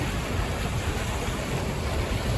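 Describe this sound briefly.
Wind buffeting the microphone over the rush and splash of choppy water along a sailboat's hull while it sails.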